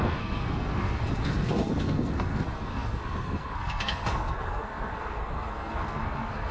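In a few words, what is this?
road traffic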